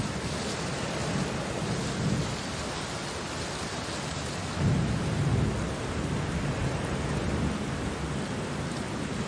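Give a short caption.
Steady rain falling, with low rumbles of thunder.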